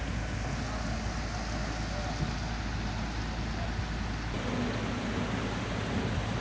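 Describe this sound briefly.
Steady low engine rumble under an even hiss, with no distinct events.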